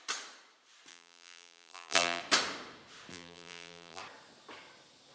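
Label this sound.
sewing machine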